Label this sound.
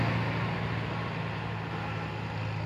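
vehicle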